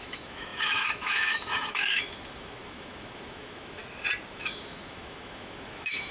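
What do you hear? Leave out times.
Metallic taps and clinks from a KitchenAid stand mixer's metal flat beater and stainless steel bowl handled by hand. A rapid flurry of clicks comes first.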